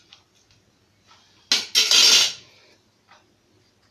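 Metal spoon scraping through grated dry coconut and poppy seeds being dry-roasted in a steel kadai: a short scrape about two seconds in, then a longer, louder one, with a few light clicks of metal on metal around them.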